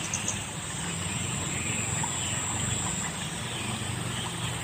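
Outdoor riverside ambience: a few quick high insect chirps at the start, then a high, steady insect buzz from about one and a half to three seconds in, over a low steady hum.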